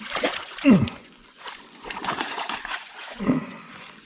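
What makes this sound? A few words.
fish splashing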